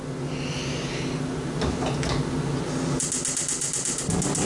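Gas stove's spark igniter clicking rapidly, about ten clicks a second for a second and a half near the end, as a burner is lit. A couple of single light knocks come before it.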